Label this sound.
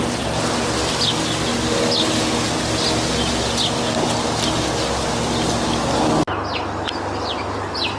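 bird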